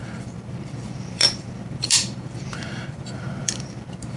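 Cold Steel AD10 folding knife with titanium scales being flicked: two sharp snaps of the blade swinging and locking, under a second apart, then a faint click, as the action is tested after reassembly.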